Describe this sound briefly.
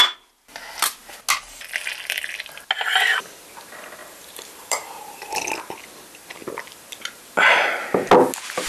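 Kitchen clatter: crockery and cutlery clinking and knocking in sharp, scattered hits.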